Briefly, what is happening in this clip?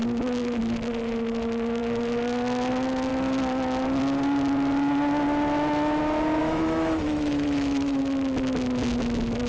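In-car sound of a Legends race car's Yamaha four-cylinder motorcycle engine at racing speed.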